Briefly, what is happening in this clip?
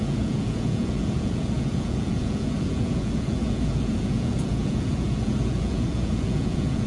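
Steady low rumble inside a Washington Metrorail Breda 2000-series railcar, with an even level throughout.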